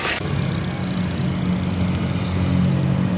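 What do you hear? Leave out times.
Road traffic.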